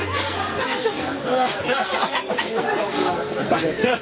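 Several people talking at once in excited chatter, voices overlapping.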